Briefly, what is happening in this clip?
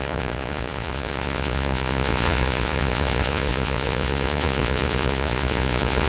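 Vintage single-cylinder two-stroke diesel tractor engines idling with a rapid, even knocking beat.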